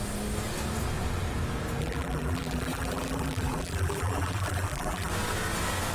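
BMW 325i straight-six under full acceleration, heard from inside the cabin, its engine note rising steadily as the revs climb from about 3,800 to about 6,600 rpm in one gear, over a steady tyre and road noise.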